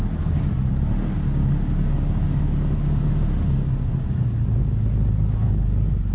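Side-by-side (UTV) engine running steadily at low trail speed while driving over a dirt track, with a low rumble.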